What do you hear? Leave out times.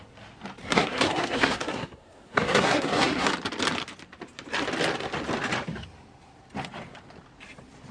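Cardboard rustling and scraping against the inside of a garbage can as it is bent and pressed into place, with clicks and knocks.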